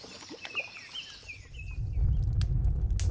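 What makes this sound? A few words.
birds, fire, water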